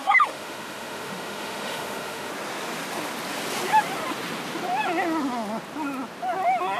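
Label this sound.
dog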